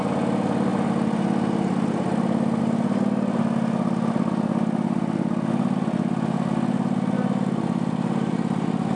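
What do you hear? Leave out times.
Small engine of a homemade articulated dump truck running steadily.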